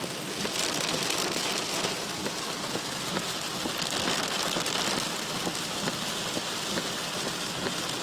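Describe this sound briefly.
Torrential rain pelting a car's roof and windshield, heard from inside the moving car as a dense, steady hiss.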